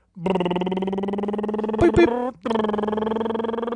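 A person holding a long, steady-pitched hum like a hesitant "ummm" while deciding how to begin. It is drawn out twice, with a short break and a couple of small mouth clicks about two and a half seconds in.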